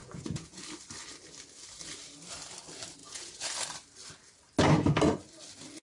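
Plastic cling film crinkling and rustling faintly as hands lift a plastic container away and peel the film, with one louder burst of handling noise about four and a half seconds in. The sound cuts off abruptly near the end.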